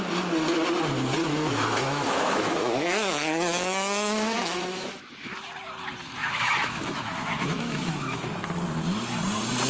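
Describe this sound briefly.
Rally cars driven flat out, one pass after another. The engines rev up through the gears and drop back on each lift and shift, with tyres skidding on the loose road surface.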